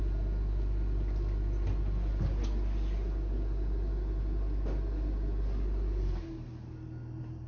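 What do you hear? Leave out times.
Light-rail train car running, heard from inside: a steady low rumble with a few sharp clicks.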